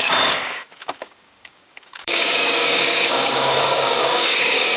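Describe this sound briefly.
Slitting saw on a milling machine cutting a slot into a metal part clamped in a vise: a steady cutting whir heard in several takes, broken by short silent edits.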